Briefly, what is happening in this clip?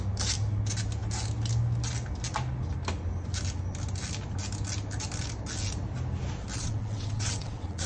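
Hands working small rubber vacuum hoses and their fittings on a turbocharged engine: scattered light clicks, rubs and scrapes at an uneven pace, over a steady low hum.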